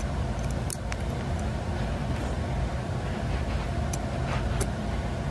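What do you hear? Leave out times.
Steady low background hum.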